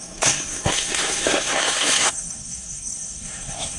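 Steady high-pitched drone of jungle insects in two tones, with a sharp click under half a second in and about a second and a half of rustling through leaf litter and undergrowth that stops abruptly halfway through.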